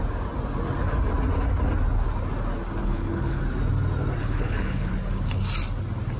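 A low, steady rumble with a faint hum, and no sharp cracks.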